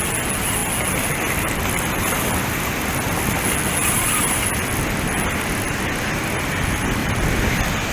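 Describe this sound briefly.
Steady rush of a fast-flowing river, with wind buffeting the microphone.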